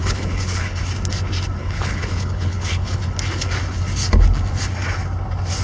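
Blue paper shop towel rubbing and rustling against a small metal dowel pin as it is wiped clean between the fingers, a run of short quick swishes. A single dull thump about four seconds in.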